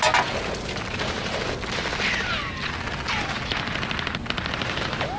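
Empty aluminium drink can clattering onto a wooden floor: two sharp metallic hits with a brief ring in the first half-second. Then low room tone with a few faint falling whistle-like glides.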